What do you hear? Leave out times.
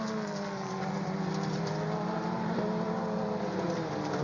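Autocross race car engines running hard on a dirt track, their pitch rising and falling as the cars accelerate and lift off for the corners.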